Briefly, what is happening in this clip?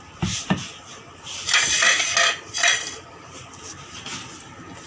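A hand mixing water into flour in a steel bowl.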